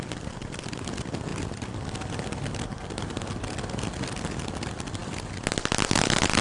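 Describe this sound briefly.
Black Cat 'In Living Color' firework fountain burning with a steady hiss and crackle as it throws coloured sparks.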